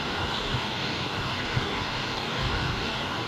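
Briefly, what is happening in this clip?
Dry Falls, a waterfall on the Cullasaja River, pouring steadily: an even, unbroken rush of falling water.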